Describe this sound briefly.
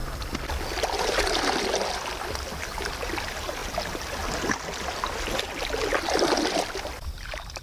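Sea water lapping and washing against shore rocks in two louder surges, with wind rumbling on the microphone.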